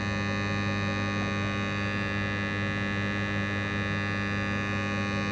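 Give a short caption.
AC contactor humming steadily with its coil energized and the contacts pulled in, a continuous electrical buzz.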